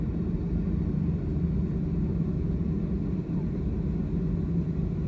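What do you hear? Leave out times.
Cabin noise of a jet airliner taxiing on the ground after landing: a steady low rumble.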